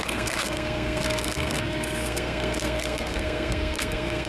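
Light clicks and scratchy ticks of small metal engine parts being handled and marked by hand, a connecting rod cap being marked with a thin tool, with two slightly sharper clicks near the end. A steady faint hum runs underneath.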